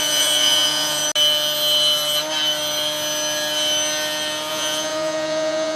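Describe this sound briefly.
Combination woodworking machine running with a steady motor hum.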